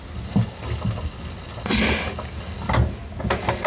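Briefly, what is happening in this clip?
Toy Miele washing machine running its cleaning cycle: soapy water sloshing and splashing in the turning drum, with scattered light knocks and clicks, a few of them louder.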